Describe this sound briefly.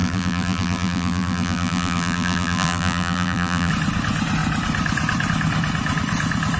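Quick G1000 two-wheel hand tractor's single-cylinder diesel engine chugging steadily under plowing load in a wet paddy, growing gradually fainter as it moves away.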